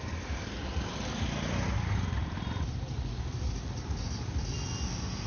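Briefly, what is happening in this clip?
Busy street traffic noise: vehicle engines running and passing with a constant low rumble.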